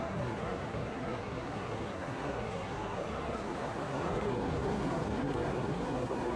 At the beach, Sound of the waves
Zoom H6 +RodeNT4
15 October, ~12:00